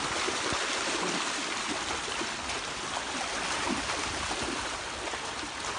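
A dense shoal of large pond fish (rohu, catla and the like) thrashing and splashing at the surface in a feeding frenzy, a steady churning rush of water.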